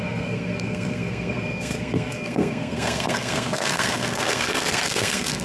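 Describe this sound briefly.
A plastic bag and plastic packaging crinkling as they are rummaged through and handled, in two spells, with a few sharp clicks in the quieter stretch between.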